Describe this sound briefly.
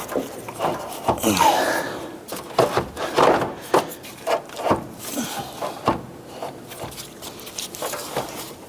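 Car radiator being worked loose and lifted out of the engine bay.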